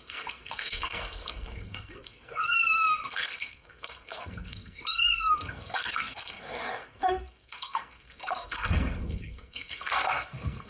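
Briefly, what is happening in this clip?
Kitten meowing in distress as it is bathed: about five short, high-pitched meows with slightly falling pitch, spread through, over water splashing and sloshing in the sink as hands wash it.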